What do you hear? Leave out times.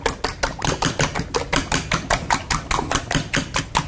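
A metal fork beating raw eggs in a glass mixing bowl, ticking quickly and evenly against the glass.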